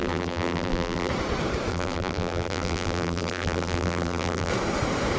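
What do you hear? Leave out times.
Sea wind gusting across the microphone over small waves washing onto a sand beach: a steady rushing noise with an uneven low buffeting from the gusts.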